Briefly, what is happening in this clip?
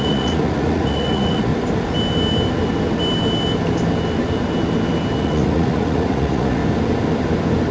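Mercedes-Benz Intouro coach's diesel engine idling steadily while the bus stands at a stop. About four short high beeps.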